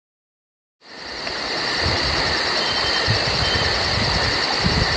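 Insects chirping in a summer field: a steady high trill with a very high pulsing chirp about five times a second, fading in after about a second of silence, with irregular low rumbles underneath.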